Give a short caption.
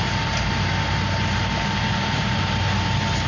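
Small electric motors of a laser cutter rig running with a steady hum and a constant mid-pitched whine. A few faint clicks sound as a cut plywood tag is pressed out of the sheet.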